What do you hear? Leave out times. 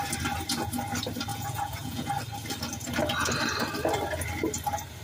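Dishes being washed by hand at a kitchen sink: water running and splashing, with frequent short clinks of dishes and utensils.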